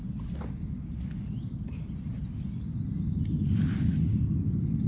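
Outdoor ambience: a steady low rumble, typical of wind on the microphone, that grows louder partway through, with brief soft rustles about half a second in and again around four seconds in.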